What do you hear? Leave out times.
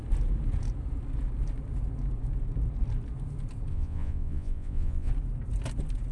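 Road and engine noise of a moving car heard from inside the cabin: a steady low rumble, with a few brief knocks.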